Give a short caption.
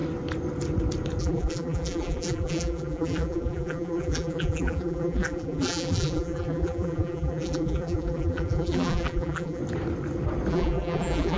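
A cat eating wet food from a ceramic bowl: a steady run of small, irregular wet chewing and lapping clicks.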